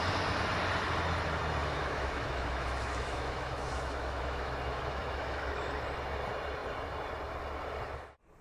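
Alstom Coradia LINT 54 diesel railcar running away down the line: a low diesel engine drone with wheel-on-rail noise, slowly fading. The sound cuts off suddenly near the end.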